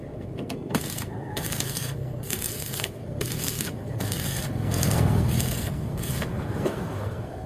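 Stick (arc) welding on a steel tube frame: the arc crackles and sizzles, starting about half a second in and stopping and starting again several times in stretches of half a second to a second.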